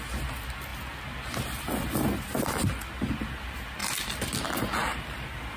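Hands handling a thin disposable face mask and a small lanyard clip: irregular rustles and small clicks, the loudest about two and a half seconds in and again around four seconds.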